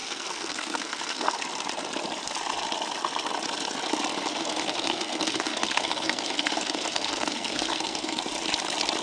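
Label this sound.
water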